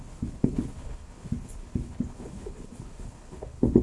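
Marker pen writing on a whiteboard: a quick run of short strokes and taps, about three a second, with faint squeaks as a word is written out.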